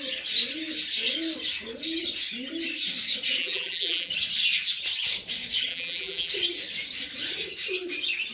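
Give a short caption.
Fantail pigeons cooing in several bouts of repeated phrases, over a constant high chirping of small birds.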